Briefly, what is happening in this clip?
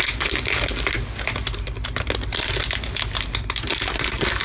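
Clear plastic packaging crinkling in the hands, in dense irregular crackles, as a stack of paper washi tape strips is handled and slid out of it.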